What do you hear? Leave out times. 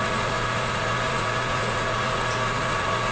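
Metal lathe running steadily under power during single-point threading passes on stainless steel, a constant motor hum with a steady gear whine over it. A few faint clicks stand out a couple of times.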